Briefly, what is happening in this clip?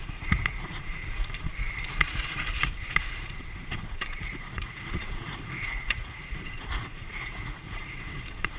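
Mountain bike ridden over dirt singletrack: continuous rumbling and rattling of the bike and tyres over the rough ground, with frequent sharp clicks and knocks.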